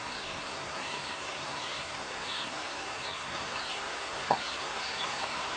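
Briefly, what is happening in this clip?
Wooden rolling pin working dough on a plastic board.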